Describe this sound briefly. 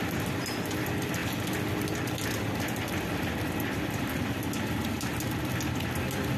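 Steady light rain falling on a stone-paved street, a dense patter of small drops with rainwater running over the ground.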